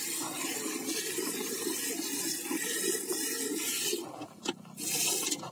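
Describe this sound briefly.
Buffalo milk jets from hand milking hitting the milk in a steel bucket.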